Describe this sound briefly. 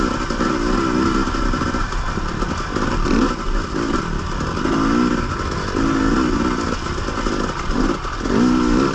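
Dirt bike engine revving up and down over and over.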